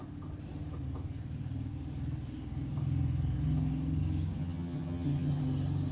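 A steady low motor rumble that grows louder over the first three seconds, with a few faint ticks near the start.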